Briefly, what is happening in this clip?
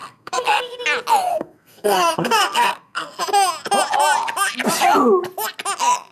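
Baby laughing in a run of short giggling bursts with brief pauses between them, ending in a loud, high squeal that slides down in pitch.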